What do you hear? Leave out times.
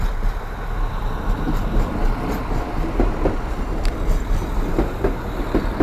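Serbian Railways class 711 diesel multiple unit passing at close range: a steady low rumble.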